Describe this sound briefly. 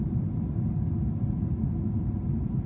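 Steady cabin noise of a Boeing 777-300ER in flight, from airflow and its engines.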